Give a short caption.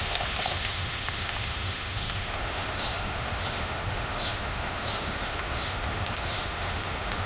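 Chili con carne simmering in a pan over a wood fire: a steady soft sizzle and hiss with scattered small pops and ticks as the thick sauce bubbles, and a wooden spoon stirring at times.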